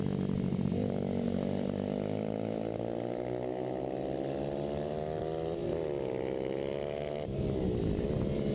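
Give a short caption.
Onboard pit bike's YX 140cc four-stroke single-cylinder engine run hard round a tight track, its pitch climbing under throttle and dropping when shut off for corners, over and over.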